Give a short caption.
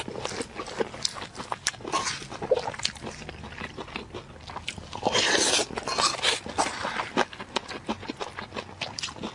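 Close-miked eating of noodles: wet chewing and mouth clicks throughout.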